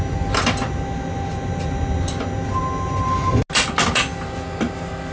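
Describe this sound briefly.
Running noise inside a locomotive cab rolling slowly through a rail yard.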